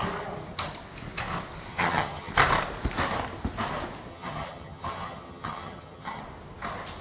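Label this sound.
horse hooves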